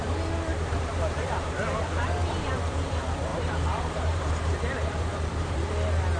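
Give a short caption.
Speedboat engine running steadily at a low cruise, a constant deep drone with a steady hum above it. Indistinct voices of people talking are heard over the engine.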